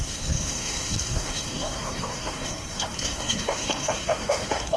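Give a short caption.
A kitten eating from a metal pan.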